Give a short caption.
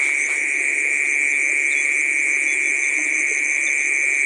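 Dense night chorus of frogs and insects: a continuous high-pitched trilling with a higher, fast-pulsing layer above it. Faint voices can be heard underneath in places.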